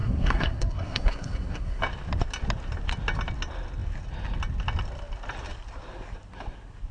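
Raleigh Ascent mountain bike rolling over a rough, stony dirt track: a low rumble of tyres and wind on the microphone, with irregular sharp clicks and rattles from the bike. The rumble eases off toward the end.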